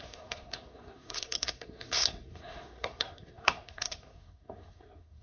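Metal tools clinking: a socket being picked up and fitted to a socket wrench, a handful of sharp, irregular clicks, the loudest about one and a half seconds in.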